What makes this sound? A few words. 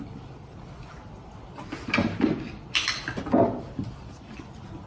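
wooden box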